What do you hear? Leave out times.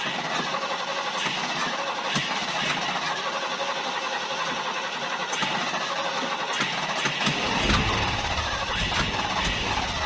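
1974 Ford F-350's 390 V8 running at a steady idle, with scattered ticks. The engine has just been brought back to life after sitting for years and is still untuned, awaiting an ignition tune-up and carburettor rebuild.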